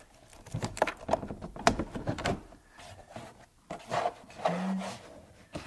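Scattered light clicks and scrapes of a 2012 Ford F-250's plastic driver's door panel and its wiring being handled, as the wires are pulled through before the panel is pressed into place. The clicks are thickest in the first half.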